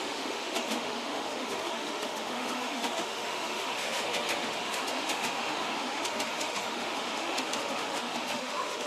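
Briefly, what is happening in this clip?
Ride-on miniature railway cars rolling along the track, the small steel wheels clicking and clattering over the rail joints in a steady run.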